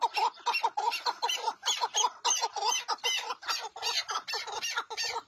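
Caged chukar partridge calling: a fast run of short clucking notes, about four to five a second, going on without a break.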